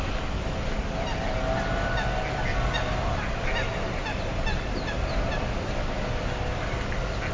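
Geese honking repeatedly over a low steady rumble, the calls thickest in the middle of the stretch.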